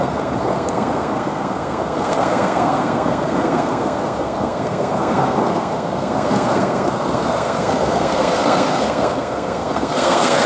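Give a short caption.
Sea waves washing and breaking against a rocky shoreline in a steady rush.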